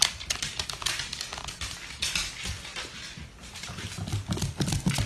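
Dachshund puppies' claws clicking and skittering on a hardwood floor as they scamper and play, in quick irregular ticks with a few soft thuds. Near the end the sound cuts off and a steady low hum begins.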